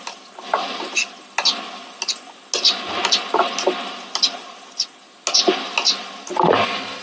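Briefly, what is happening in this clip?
Kitchen knife slicing cherry tomatoes in half on a wooden cutting board.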